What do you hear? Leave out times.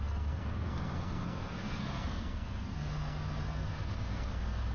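Refuse truck's diesel engine running while it drives, heard from inside the cab, with steady road noise. The engine note shifts up and down as the truck speeds up and slows.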